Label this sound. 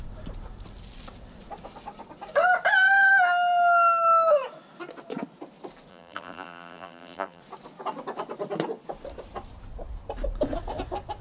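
rooster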